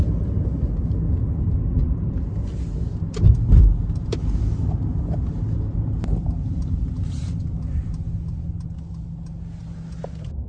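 Road noise heard inside a moving car's cabin: a steady low rumble of tyres and engine, with a short low thump about three and a half seconds in. The rumble eases somewhat toward the end.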